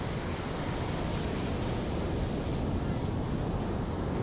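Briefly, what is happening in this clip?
Steady roar of ocean surf breaking on a sandy beach, mixed with wind buffeting the microphone.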